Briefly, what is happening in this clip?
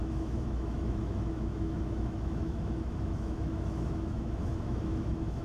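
Interior noise of a commuter rail passenger coach: a steady rumble with a constant low hum.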